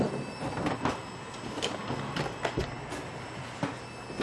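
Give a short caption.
An SWF TF600VK automatic tray former running, set to erect and hot-melt glue cardboard trays at fifteen a minute. Its forming cycle gives repeated clanks and knocks over a steady machine hum.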